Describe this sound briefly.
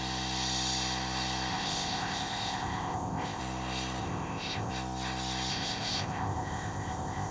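Small airbrush compressor running with a steady motor hum, under the hiss of a Master Airbrush G22 spraying paint. The hiss swells and fades several times as the trigger is worked.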